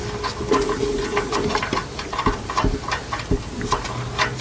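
Light, irregular metallic clicks and taps of a nut being fumbled onto an exhaust pipe flange bolt by hand, the nut not wanting to start on the thread.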